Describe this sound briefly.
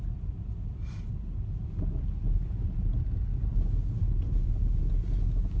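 Car on the move, heard from inside.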